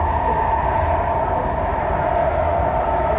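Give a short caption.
Metro train running through a tunnel, heard from inside the train: a steady rumble with a droning hum.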